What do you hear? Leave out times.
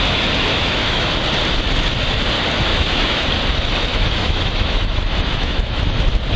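Wind buffeting the microphone with a heavy, steady rumble, over small waves washing onto a shell-grit shore.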